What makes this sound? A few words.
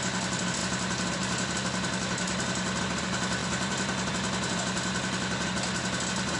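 scooter engine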